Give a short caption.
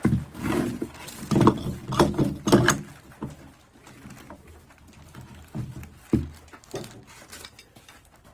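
Steel F-clamps being fitted and screwed down onto a stack of wooden boards, with metal clanks, knocks on the wood and paper crinkling. The sounds come in irregular bursts separated by quieter handling.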